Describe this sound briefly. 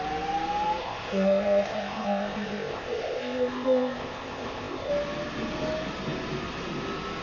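JR West 207 series 1000 subseries electric train accelerating: its Toshiba VVVF inverter and traction motors whine in several tones that climb together in pitch.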